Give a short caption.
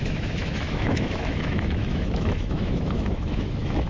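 Wind buffeting a GoPro 11's microphone as a Norco Sight mountain bike rolls fast down a dry dirt trail, with the tyres crunching over dirt and leaf litter.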